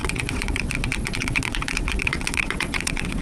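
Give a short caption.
Continuous fast typing on a Monstar Aqua 67 mechanical keyboard with a transparent housing: a dense, unbroken run of keystroke clacks.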